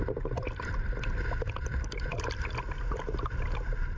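Choppy sea water slapping, splashing and gurgling around a camera held at the waterline, with a dense patter of small splashes and a deep low rumble.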